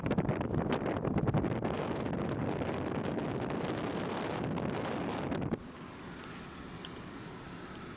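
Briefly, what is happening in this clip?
Wind buffeting the microphone over the rumble of a car driving on a snow-covered road, loud and rough.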